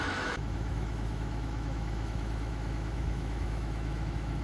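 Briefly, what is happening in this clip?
Farm machinery engines running steadily at a low, even pitch: a combine harvester with its grain-unloading auger working beside an idling tractor.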